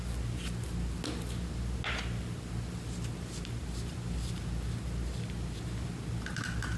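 Plastic cap pulled off a lip balm stick: two sharp clicks a little under a second apart, then a quick cluster of small plastic clicks from handling the tube near the end, over a steady low hum.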